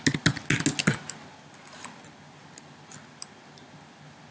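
Keystrokes on a computer keyboard: a quick run of about six key clicks in the first second, then a few faint taps in near silence.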